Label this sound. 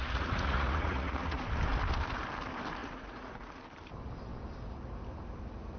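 wind noise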